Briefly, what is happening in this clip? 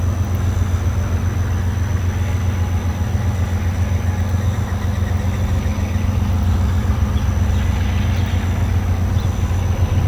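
A heavy engine running with a low, steady rumble, unchanged throughout.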